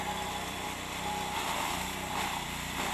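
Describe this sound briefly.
Small single-cylinder petrol engine running steadily, driving a forage chopper as fresh green grass is fed in and shredded, with a crackling chopping noise over the engine.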